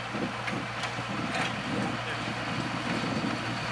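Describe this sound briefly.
Truck-mounted well-drilling rig's engine running with a steady hum.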